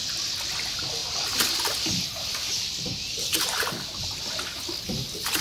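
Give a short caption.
Water splashing and sloshing around a small boat moving on a river, in irregular strokes over a steady high hiss.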